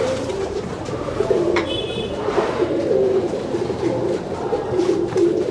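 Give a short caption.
Many domestic pigeons cooing together, a steady chorus of overlapping low coos.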